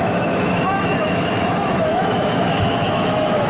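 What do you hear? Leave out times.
Basketball game sound in a gym: a ball dribbling on a hardwood court, under continuous indistinct voices echoing in the large hall.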